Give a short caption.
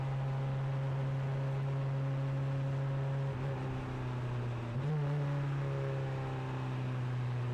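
NP-01 prototype race car's engine running hard at racing speed, heard from inside the cockpit.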